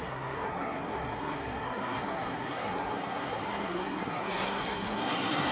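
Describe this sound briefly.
Jet engine roar from a Boeing 747-400's four engines at takeoff thrust during the takeoff roll.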